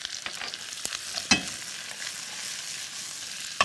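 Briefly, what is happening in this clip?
Sliced onion and bell peppers sizzling as they stir-fry in hot oil in a nonstick frying pan, just salted, with the spatula scraping and clicking against the pan.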